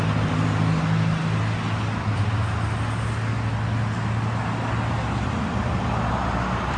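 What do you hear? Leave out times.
Steady distant roar of a Boeing 737-800's jet engines as it climbs away, mixed with road traffic.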